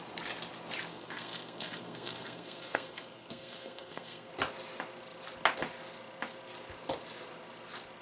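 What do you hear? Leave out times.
Hands kneading a soft, oily flour dough in a stainless steel bowl: faint, irregular wet squishing and sticky smacks, the oil just worked into the dough.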